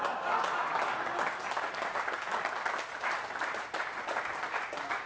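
Audience applauding, dense clapping that begins to thin out near the end.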